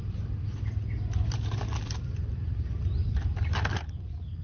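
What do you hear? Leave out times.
Plastic toy train track pieces being handled and gathered among dry leaves: scattered clicks and clacks of plastic with crackling leaves, in several bunches, over a steady low rumble.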